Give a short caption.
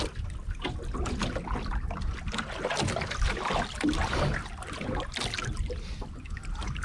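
Wind on the microphone and water slapping against a small outrigger boat, with irregular sharp knocks and clicks.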